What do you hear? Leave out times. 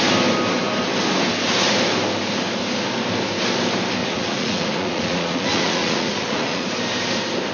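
Boat running at speed: a steady engine drone under a rush of water and spray off the hull that swells and eases.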